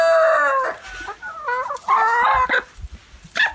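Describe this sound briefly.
A rooster crowing.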